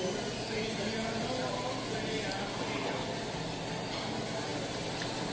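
Restaurant dining-room hubbub: a steady background murmur of other diners' voices and room noise.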